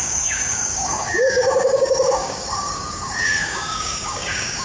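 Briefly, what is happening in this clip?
Forest ambience.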